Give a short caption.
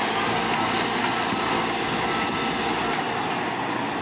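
Kobelco hydraulic excavator's diesel engine running steadily under load as it swings and dumps a bucket of soil into a dump truck.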